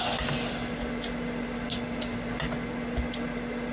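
Several faint taps and clicks from a clear acrylic stamp block being pressed onto paper, stamping off some of the ink before stamping the card. The taps are spaced unevenly, under a second apart.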